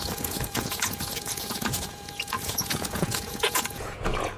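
Eating by hand from stainless steel plates: a few scattered clinks and clicks of fingers and a small steel bowl against the steel dishes.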